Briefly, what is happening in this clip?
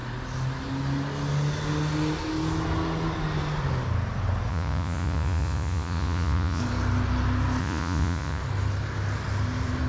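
A heavy road vehicle passes close by on the avenue.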